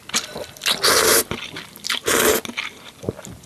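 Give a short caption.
A man slurping and chewing instant ramen noodles from chopsticks.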